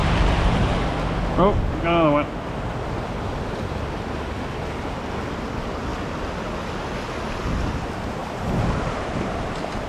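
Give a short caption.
Mountain brook water rushing down a granite chute into a plunge pool: a loud, steady wash of white water.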